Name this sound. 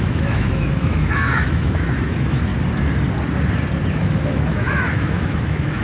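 crow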